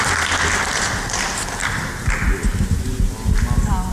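Handling noise from a handheld microphone: scattered soft knocks, clicks and rubs as it is held and passed from hand to hand, with faint low voices.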